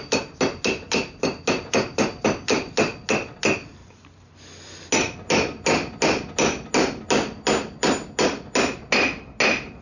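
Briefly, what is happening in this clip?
Hammer striking a bearing race driver, seating a new outer bearing race into a 1998 Ford Ranger front hub.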